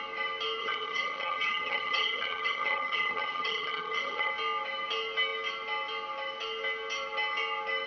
Ano Petali, Sifnos, Greece - Sifnos Bells - August 15th
August 15th is a major religious holiday in Greece. in the morning, all churches ring their bells. the recording is of this soundscape, facing east from the point on the map, with many small churches on either side of the valley at various distances. the original was 150 minutes long, so this is an edited version. (AT8022, Tascam DR40)
Artemonas, Greece, 15 August 2015, 07:30